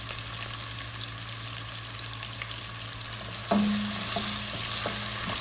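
Sliced onions frying in hot oil and whole spices in a pan: a steady sizzle that grows louder about three and a half seconds in, as the onions are stirred and the utensil scrapes and knocks against the pan a few times.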